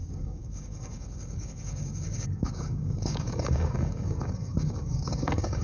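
Dry pure cement powder and crumbs hissing and pattering as handfuls are crumbled and sifted through fingers, with a few sharp cracks as pieces of a cement block break, the loudest about two and a half seconds in.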